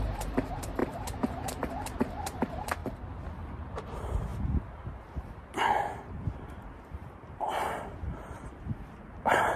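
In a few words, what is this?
breathing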